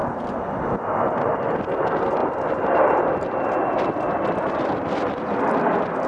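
Jet engines of a large military transport plane flying low overhead: a loud, steady rushing noise with a faint high whine above it.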